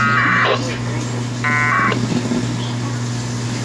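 Two short bursts of 1200-baud packet radio data tones squawking from a VHF radio's speaker, each about half a second long: one right at the start and one about two seconds in, as a Winlink message is being received. A steady low hum runs underneath.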